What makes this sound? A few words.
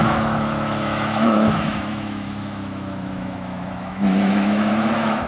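race car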